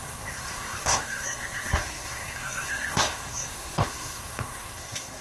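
Hatchet chopping firewood: four sharp chops about a second apart, then a couple of lighter knocks near the end.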